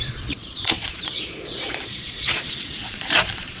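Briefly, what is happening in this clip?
Scattered clicks and knocks of a baitcasting rod and reel and tackle being handled.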